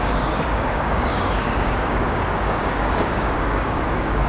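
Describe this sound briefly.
Gas-fired melting furnace burner running with a steady rushing noise.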